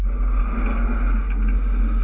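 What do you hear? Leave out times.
Steady deep rumble aboard a motorboat underway.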